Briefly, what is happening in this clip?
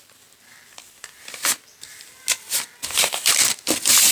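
Plastic zip-lock bag crinkling and crackling under a wooden rolling pin as it is pressed and rolled over the dough inside.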